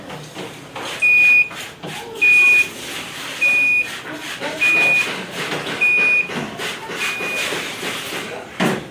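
A 7 kg top-loading washing machine beeping its end-of-cycle alert: six identical high beeps, each about half a second long and a little over a second apart, signalling that the wash is finished. A single knock follows near the end.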